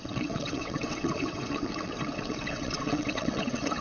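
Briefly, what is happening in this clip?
Scuba diver breathing through a regulator, heard underwater.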